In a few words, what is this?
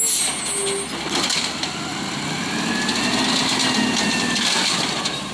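garbage truck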